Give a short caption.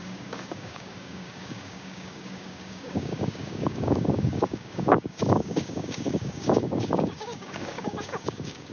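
Vinyl of an inflatable pool being handled, with irregular crinkling, rustling and soft thumps of the plastic.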